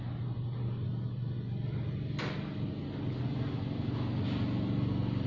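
A steady low motor hum, with a single sharp click about two seconds in.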